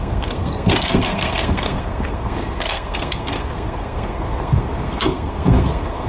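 Camera shutters of several cameras firing in quick bursts of clicks: a rapid run about half a second in, another about two and a half seconds in, then a single click. A few low thumps come near the end.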